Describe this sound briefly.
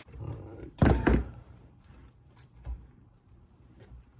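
Plastic bottle of bar and chain oil being handled and uncapped.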